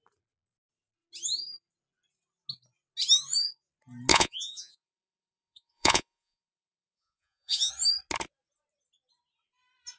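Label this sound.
goldfinch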